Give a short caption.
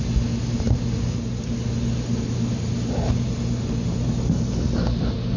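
A machine running with a steady low hum, with a few faint clicks and taps.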